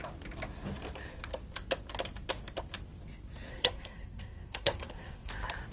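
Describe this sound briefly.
Cutlery clicking against china plates during a meal.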